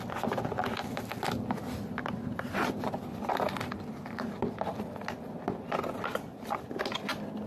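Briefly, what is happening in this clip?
A cured fiberglass half-fairing being pried and peeled off its cardboard mold by hand.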